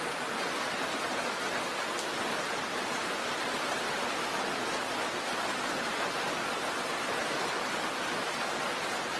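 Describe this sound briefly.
Heavy rain falling steadily as a dense, even hiss.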